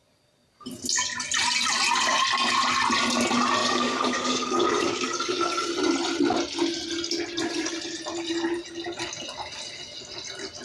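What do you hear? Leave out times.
Young homemade red grape wine poured in a steady stream from one glass jar into an empty three-litre glass jar, splashing and gurgling.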